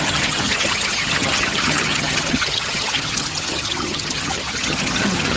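Shallow river running over a stony bed: a steady rush of rippling water.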